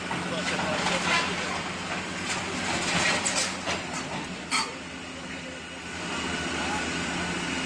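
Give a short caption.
Tracked excavator demolishing a building.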